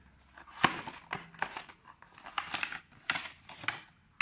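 Cardboard box flap being opened and a clear plastic tray slid out of it: irregular crinkles, scrapes and clicks of card and thin plastic being handled.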